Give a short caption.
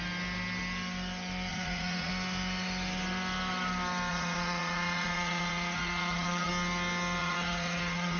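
Electric orbital finishing sander running steadily at full speed, its sanding pad working over a flat laser-cut plywood panel.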